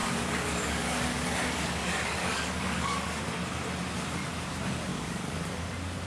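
Heavy road traffic passing close, with buses and a truck running on diesel engines, a steady low drone under loud tyre and engine noise that eases slightly near the end.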